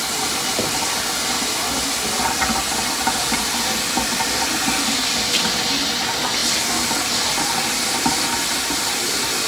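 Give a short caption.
Tap water running steadily while a dog's coat is rinsed of conditioner.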